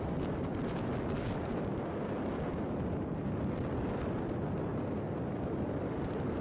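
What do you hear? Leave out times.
Strong wind buffeting the phone's microphone on a bulk carrier in a storm, over the rush of heavy seas breaking along the hull.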